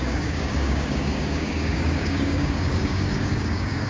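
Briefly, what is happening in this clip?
Outdoor town ambience: a steady low rumble with a few faint bird chirps.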